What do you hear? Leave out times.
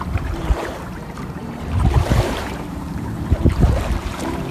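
Water splashing and lapping against the hull of a Sea Pearl 21 sailboat under way in light wind, with wind on the microphone.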